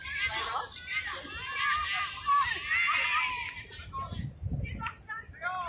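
Several women's voices shouting and calling out to one another, overlapping and high-pitched, loudest around the middle. Excited calls between teammates during open play.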